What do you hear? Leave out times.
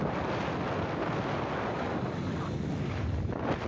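Wind rushing across the microphone, a loud, steady noise, over the rumble of a moving vehicle.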